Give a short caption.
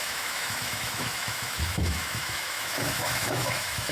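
Lamb pieces in spices frying on low heat in a metal pot: a steady sizzle.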